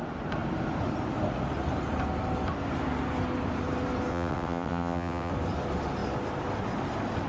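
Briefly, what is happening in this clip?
Melbourne tram running over the railway level crossing amid steady road traffic.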